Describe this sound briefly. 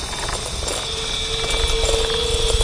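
Wind rumbling across the microphone, with scattered crackles from inflated plastic bags moving in the wind.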